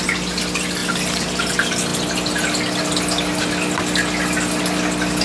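Aquarium water dripping and trickling over a steady low hum, with one sharp click about three and a half seconds in.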